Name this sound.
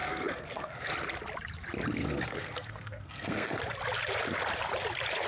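water splashing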